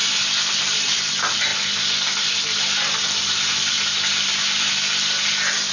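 Chicken pieces sizzling in ghee in a wide black pan over a gas flame: a steady frying hiss, with a couple of light knocks about a second in.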